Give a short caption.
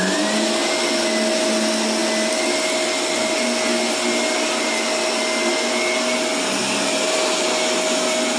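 Upright bagless vacuum cleaner running steadily over carpet, with a constant high whine.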